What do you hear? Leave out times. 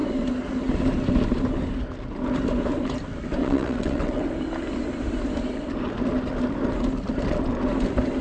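Mountain bike rolling along dirt singletrack. Tyre and trail rumble mixes with wind buffeting the on-bike camera's microphone, under a steady buzzing hum that drops out briefly a few times.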